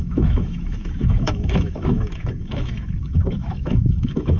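Small waves slapping irregularly against the hull of a fishing boat, with wind rumbling on the microphone.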